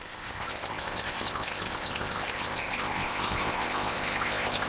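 Running water trickling, fading in at the start, with birds calling over it. One bird gives four quick arched high calls about a second in, and a faster run of high bird notes comes near the end.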